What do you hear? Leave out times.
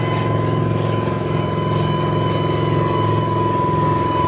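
Kamov Ka-26 helicopter.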